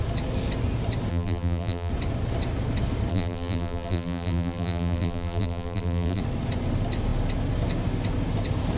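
Semi truck's diesel engine running steadily at low speed, heard from inside the cab, with a light regular ticking over it at about two or three ticks a second.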